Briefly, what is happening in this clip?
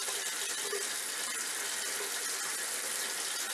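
Tap water running steadily into a sink, an even hiss with a couple of faint clicks.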